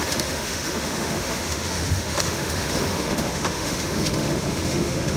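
Gusty storm wind buffeting the microphone: an uneven low rumble under a steady rushing hiss, with scattered sharp ticks.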